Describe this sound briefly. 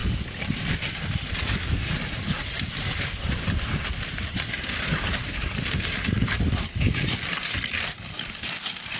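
Skis scraping over a dry dirt road.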